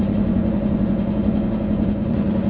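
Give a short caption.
An engine idling steadily, an even low hum that does not change.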